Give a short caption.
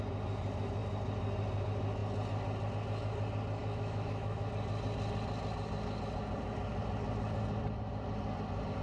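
Diesel locomotive No. 4213 running with a steady low engine drone as it hauls the train away.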